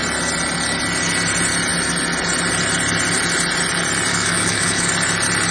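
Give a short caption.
WLCNC-500 CNC bridge saw's diamond blade cutting a granite slab under a water spray, with the steady running of the spindle motor and the grinding of the cut.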